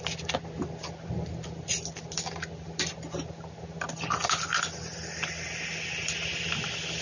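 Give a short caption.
Close-up mouth sounds of eating instant noodles: chewing and smacking with small clicks.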